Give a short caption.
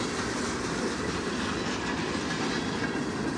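Freight cars of a manifest train rolling past: steel wheels rumbling and clicking over the rail joints, with a thin high ringing from the wheels and a few sharp clanks.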